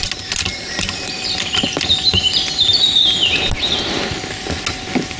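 Scattered sharp taps of rainwater dripping from the leaves above onto the car, one louder tap about two-thirds of the way through. A songbird sings a short phrase that steps down in pitch in the middle.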